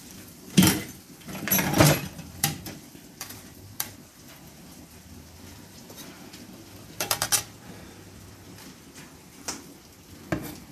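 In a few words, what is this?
griddle sizzle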